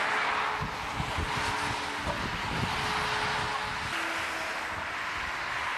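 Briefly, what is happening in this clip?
Road traffic: cars passing one after another, swelling and fading.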